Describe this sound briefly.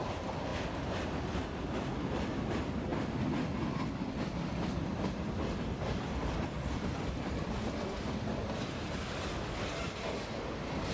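Freight train cars, tank cars and lumber flatcars, rolling past: a steady rumble of steel wheels on rail with repeated clicks.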